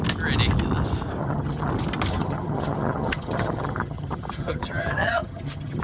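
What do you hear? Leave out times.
Wind buffeting the microphone on an open boat, a steady low rumble.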